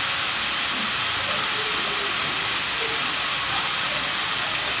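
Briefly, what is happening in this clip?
Chicken pieces and chopped red onion sizzling steadily in an aluminium frying pan: an even, unbroken hiss with no stirring.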